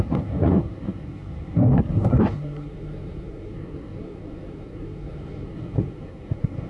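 A steady low electrical hum, with a few dull thumps in the first two and a half seconds and a single click about six seconds in.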